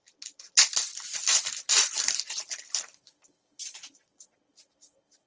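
Foil baseball-card pack wrapper being torn open and crinkled in the hands, a dense crackling for about two seconds. After it come scattered light clicks and ticks as the cards are taken out and handled.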